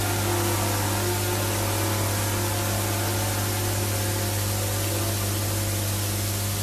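Steady electrical hum and hiss from an old orchestral recording, with a faint held chord of the orchestra dying away towards the end.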